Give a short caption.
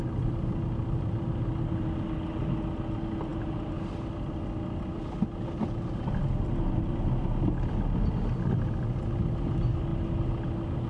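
Car engine and tyre noise heard from inside the cabin while driving in town traffic: a continuous rumble with a steady hum whose pitch dips briefly a couple of times as the speed changes.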